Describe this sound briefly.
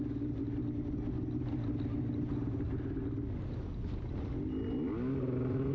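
Arctic Cat snowmobile engine running steadily under the rider.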